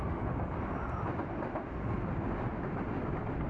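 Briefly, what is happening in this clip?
Running noise heard inside an Osaka Metro 30000 series subway car, with Mitsubishi IGBT-VVVF traction, travelling through a tunnel.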